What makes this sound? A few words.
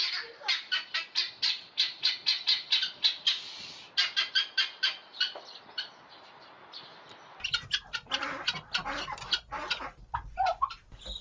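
guinea fowl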